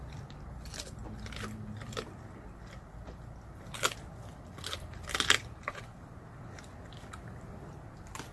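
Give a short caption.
Blue Bay Shepherd chewing raw food, with irregular sharp crunches.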